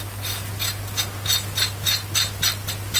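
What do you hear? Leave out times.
A steel lug nut being spun by hand down a wheel stud on a wheel hub.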